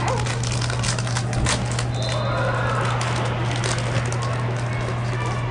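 Crinkling and clicking of a snack packet being handled and opened, the crackles densest in the first couple of seconds, over a steady low hum.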